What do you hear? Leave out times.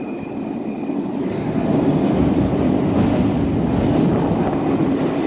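Metro train running along an underground station platform.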